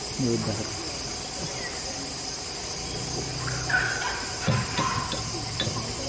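Steady high drone of forest insects. A brief low voice-like sound comes about half a second in, and a few sharp knocks and clicks come between about four and six seconds in, the loudest near five seconds.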